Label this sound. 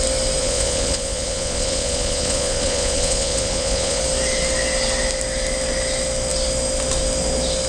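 machine hum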